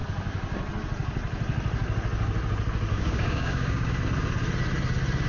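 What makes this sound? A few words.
engine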